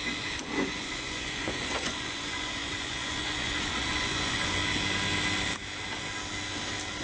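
Refrigerant vacuum pump running steadily while it evacuates the heat pump's refrigerant circuit, a constant hum with hiss. A few sharp clicks from hand tools in the wiring, the strongest about five seconds in.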